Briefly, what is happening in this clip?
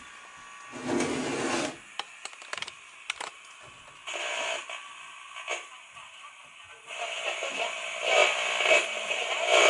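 Static hiss from the portable TV-radio set's speaker.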